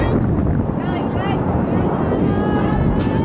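Wind buffeting the microphone in a steady low rumble, with short, high-pitched shouts and calls from the players and sideline cutting through it several times.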